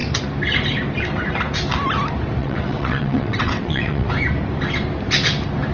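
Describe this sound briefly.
A group of budgerigars chattering: a busy, irregular run of short squawks and chirps.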